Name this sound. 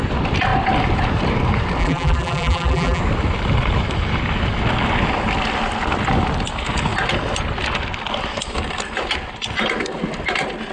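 wind noise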